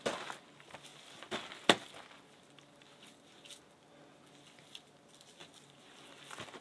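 Wet clay cob being slapped and pressed by hand onto the outer shell of a cob pizza oven: a few sharp slaps in the first two seconds, the loudest just before two seconds in, then faint small taps and rubbing.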